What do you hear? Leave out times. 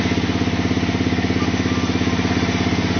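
Log band saw machinery running steadily.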